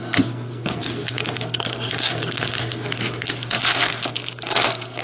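A trading card pack's wrapper being pulled open and crinkled by hand: a run of crackling rustles that starts about half a second in, is loudest in the middle and thins out near the end.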